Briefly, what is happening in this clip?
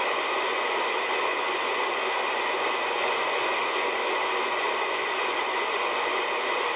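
Steady, loud hiss of static from a base-station CB radio's speaker, with the squelch open and no station coming through: the band noise of channel 6 between skip transmissions.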